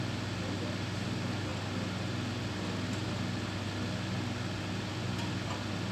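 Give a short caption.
Steady low drone of running industrial machinery, unchanging in level and pitch, with a few faint ticks now and then.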